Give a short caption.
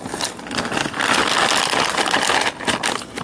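Crinkling and rustling of a foil snack bag of Twisties corn cheese puffs being handled and torn open, in irregular bursts.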